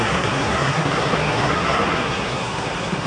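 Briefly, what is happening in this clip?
Steady roadside traffic noise from passing motorbikes and cars, with a low engine hum underneath.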